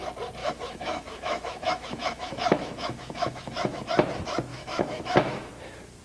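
Handsaw sawing through a lamb loin to split it down the backbone, in quick back-and-forth strokes of about three a second that rasp through the bone. The sawing stops near the end.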